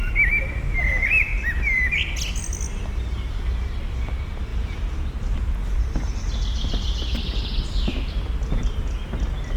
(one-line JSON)
{"title": "Vallée de la Pétrusse, Luxemburg - walking along the canal", "date": "2014-07-05 20:45:00", "description": "walking along a canal in Vallée de la Pétrusse, the valley within the city\n(Olympus LS5, Primo EM172)", "latitude": "49.61", "longitude": "6.13", "altitude": "278", "timezone": "Europe/Luxembourg"}